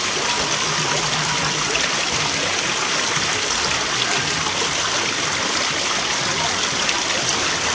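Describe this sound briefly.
Water running steadily over rocks in a small cascade into a garden pond, a constant trickling rush.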